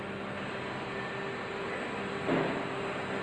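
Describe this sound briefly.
Lorenz LS150 CNC gear shaper running with a steady mechanical hum.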